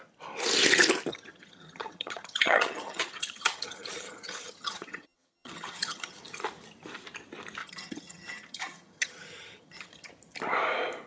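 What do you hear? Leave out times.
Close-miked eating of spicy ramyeon broth with rice: several short, loud wet slurps.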